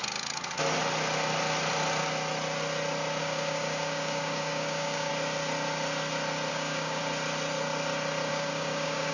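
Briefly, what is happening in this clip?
Hyundai HYW2500P petrol pressure washer engine pull-started.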